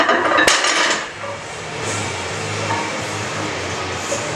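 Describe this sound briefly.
Plates on a loaded barbell clanking against the floor during deadlift reps.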